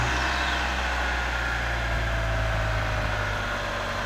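A 1996 Mitsubishi Eclipse's 2.0-litre four-cylinder engine idling just after being started, settling to a steady idle and getting slightly quieter, with a faint whine that slowly falls in pitch.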